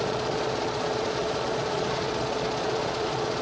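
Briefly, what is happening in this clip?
Galaxy ProPac GM-550 straight-line folder-gluer running: a loud, steady mechanical whir of its belt transports and electric drive motor, with a few steady whining tones over it.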